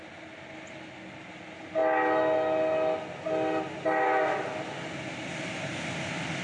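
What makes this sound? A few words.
passenger train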